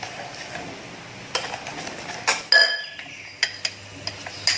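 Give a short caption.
Metal wire whisk beating thin batter in a glass bowl.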